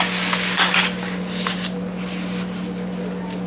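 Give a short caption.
Paper and small objects handled on a desk.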